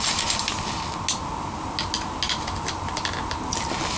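Light, irregular clicks and taps of hands handling an opened Sony WM-EX610 cassette Walkman and pushing a headphone plug into its jack.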